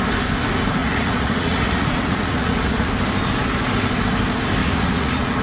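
Steady low background rumble, even in level throughout.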